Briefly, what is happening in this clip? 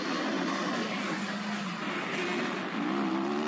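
A pack of motocross bikes racing, many engines revving hard together and swelling and fading as the riders pass.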